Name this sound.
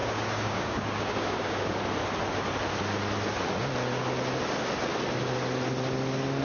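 motorcycle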